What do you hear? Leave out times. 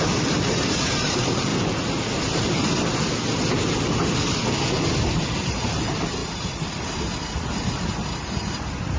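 Seoul Subway Line 3 electric train running past on the track.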